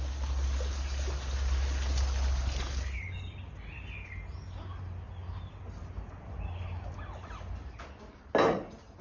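Water trickling steadily for about three seconds. It then gives way to quieter garden ambience with faint birdsong. About eight and a half seconds in comes one loud, short sound, followed by a smaller one.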